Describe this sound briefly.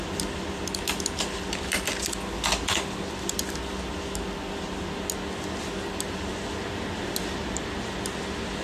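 Light, scattered clicks of a computer keyboard and mouse.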